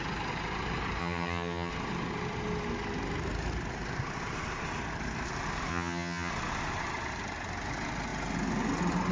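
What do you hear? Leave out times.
Massey Ferguson 375 tractor's four-cylinder diesel engine running steadily as it pushes soil with a front blade.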